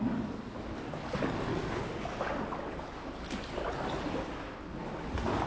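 Sea water sloshing and lapping around kayaks inside a sea cave, with splashes from paddle strokes about once a second.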